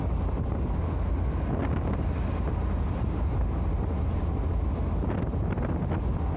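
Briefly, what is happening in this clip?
Steady in-cab road noise of a vehicle cruising at highway speed: a low engine and tyre rumble with wind noise over it.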